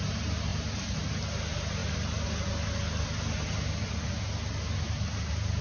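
Steady low engine rumble with a constant hiss over it, unchanging throughout.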